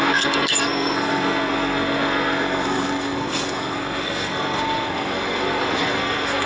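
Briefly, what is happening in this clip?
Tractor engine idling steadily.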